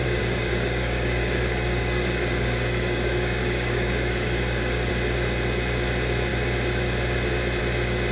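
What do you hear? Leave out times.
Steady hum of reef aquarium equipment such as circulation pumps, with a few constant tones over an even hiss and no change throughout.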